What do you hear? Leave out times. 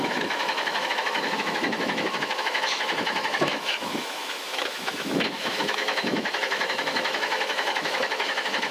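Inside a Lada 2107 rally car, the engine falters.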